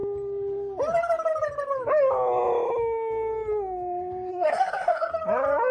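A husky-type dog howling in long, drawn-out notes, each sliding up at its start and then sagging slowly in pitch, several howls running one into the next. The howling cuts off suddenly near the end.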